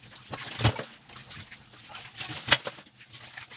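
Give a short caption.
Dishes being washed by hand at a tap: irregular clinks and knocks of cups and utensils against each other and a plastic basin, with some water splashing, over a faint steady hum.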